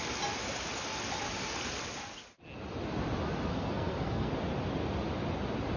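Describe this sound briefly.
Steady rushing hiss of a mountain waterfall.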